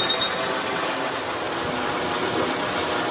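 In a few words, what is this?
lathe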